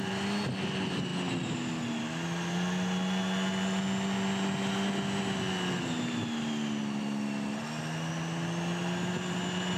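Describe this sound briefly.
A vehicle engine running under way, with a steady, even note that dips in pitch and climbs back several times as the engine eases off and picks up again.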